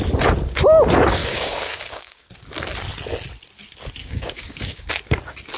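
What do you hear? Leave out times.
Footsteps crunching through snow.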